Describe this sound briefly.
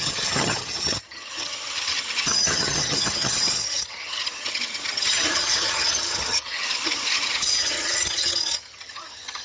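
Angle grinder with a sanding disc working the steel of a cleaver blade, its motor pitch rising and falling over and over as it is pressed along the blade.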